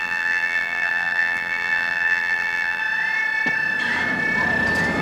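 A steady high tone with a short rising chirp repeated about once a second. A knock comes a little under three and a half seconds in, then a low rumble, and the tone stops near the end.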